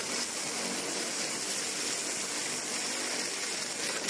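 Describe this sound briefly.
PE pipe hole-punching machine running on plastic pipe: a steady mechanical hiss broken by a few sharp clicks, with a thin high whine coming and going in the later part.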